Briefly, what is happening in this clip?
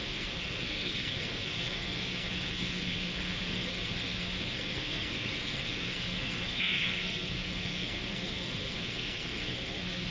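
Test generator attacked by repeated out-of-sync breaker closures, heard from a recording played back in a large hall.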